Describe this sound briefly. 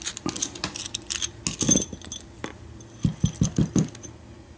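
Scattered small metallic clicks, taps and rattles from a brass Schlage deadbolt cylinder being taken apart, with a follower rod pushed through the plug.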